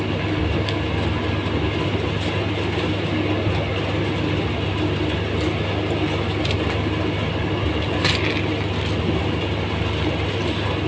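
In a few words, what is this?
background hum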